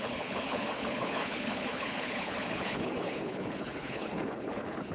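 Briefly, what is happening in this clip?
Freight cars of a mixed freight train rolling past, their steel wheels clattering over the rails.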